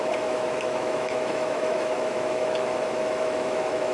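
Steady mechanical hum with a constant mid-pitched whine, with a few faint ticks in the first three seconds.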